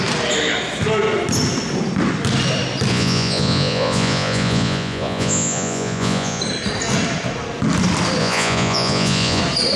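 A basketball bouncing on a wooden gym floor with short high squeaks of sneakers on the court, under indistinct players' voices, all echoing in a large hall.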